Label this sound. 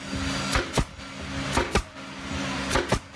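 nail gun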